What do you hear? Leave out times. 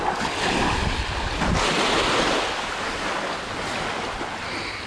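Waves washing onto a sandy beach, with wind rumbling on the microphone.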